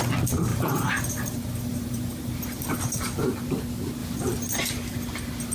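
A Mini Dachshund and a Norfolk Terrier tussling over a chew toy in play, with short dog whines and growls and scuffling, loudest in the first second.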